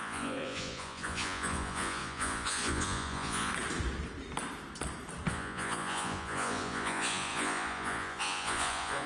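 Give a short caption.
Table tennis balls clicking off bats and the table in quick rallies, the clicks coming thick and fast throughout, with short high squeaks in between.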